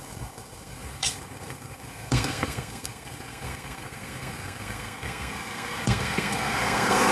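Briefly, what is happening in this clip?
Aerial firework shells bursting.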